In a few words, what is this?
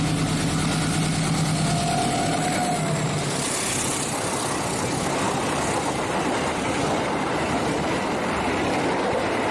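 train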